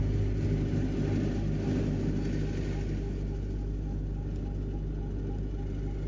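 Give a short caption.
Van engine and road noise from inside the cab while driving slowly, a steady low hum.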